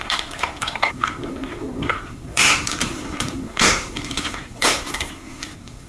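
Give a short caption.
Small 3D-printed plastic RC car parts being handled and fitted together by hand.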